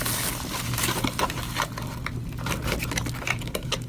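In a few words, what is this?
plastic packaging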